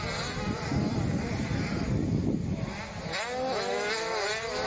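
85cc two-stroke motocross bikes racing, their engines revving up and down, loudest in the first half.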